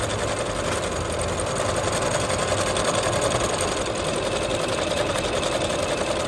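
Jaguar CD-2204W computerized sewing machine running continuously, stitching a decorative pattern in a steady rapid clatter of needle strokes, then stopping at the end.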